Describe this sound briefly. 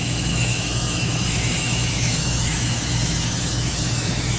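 Battery-powered toy train motors whirring.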